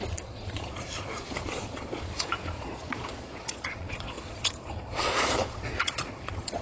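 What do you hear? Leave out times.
Several people eating a spicy braise with chopsticks: steady close-up chewing with occasional louder slurps, and chopsticks clicking against rice bowls and the iron pan.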